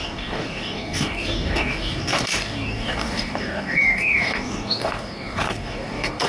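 Footsteps on a stony dirt path, a sharp step roughly every second, with faint bird chirps in the background.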